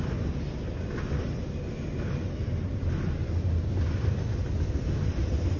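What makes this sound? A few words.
freight train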